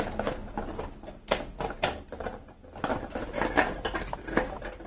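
Molded plastic parts of a floating turtle basking platform being handled and fitted together: irregular small clicks, taps and scrapes as the ridged ramp is worked into the platform's edge.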